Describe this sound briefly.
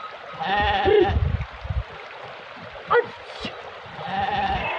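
Sheep in a grazing flock bleating.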